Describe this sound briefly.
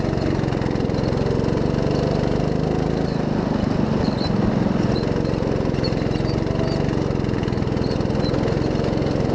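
Go-kart's small petrol engine running hard, its pitch rising and falling again and again as the driver lifts off and accelerates through the corners.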